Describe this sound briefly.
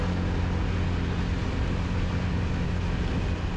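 Motor vehicle engine hum with steady road hiss on a wet road.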